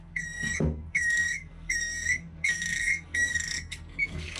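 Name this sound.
toilet cistern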